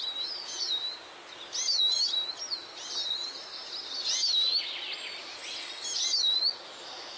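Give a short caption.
Eurasian siskin calling.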